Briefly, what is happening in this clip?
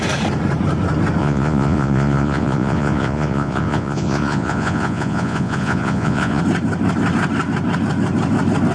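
Real train sound laid over the picture: railway coaches rolling past with a rapid clickety-clack of wheels on the rails.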